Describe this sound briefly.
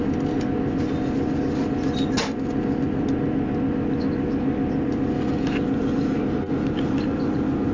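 Moving train heard from inside a carriage: a steady rumble with a constant hum, and scattered sharp clicks and knocks.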